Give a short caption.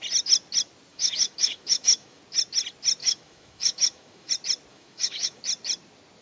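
Parrot nestlings begging in a tree-hollow nest as an adult parrot feeds them.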